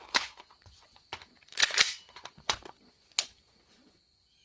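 Sharp metallic clicks and clacks of a SIG MCX Virtus rifle being loaded: a magazine holding one 5.56 round goes in and the action is worked. The clicks are spread out, with the loudest pair about two seconds in.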